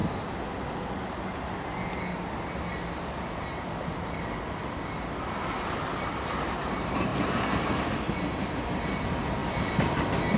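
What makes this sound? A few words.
freight train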